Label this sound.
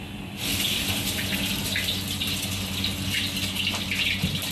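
frying egg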